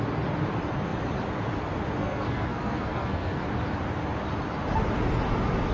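City street background: steady traffic noise with a low rumble, which grows louder about four and a half seconds in.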